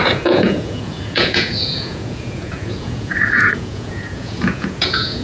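Light plastic knocks and clicks from a food processor bowl being tipped and tapped against a plastic mixing bowl as minced chicken is emptied out, with a short scrape about three and a half seconds in.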